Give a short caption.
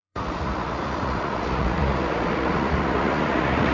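GWR 4575-class 2-6-2 tank locomotive 5552 working away from a station with its train.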